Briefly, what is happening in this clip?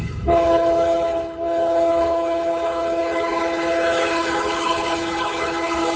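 Freight locomotive horn with several chime tones.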